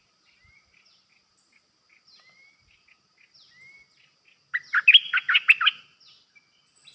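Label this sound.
bulbul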